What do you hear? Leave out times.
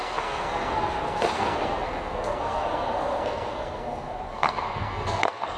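Ice hockey play: a steady scraping of skates on the ice, broken by frequent sharp clacks of sticks and puck.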